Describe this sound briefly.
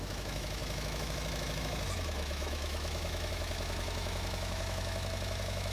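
John Deere loader backhoe engine running steadily, with a few sharp knocks from the work.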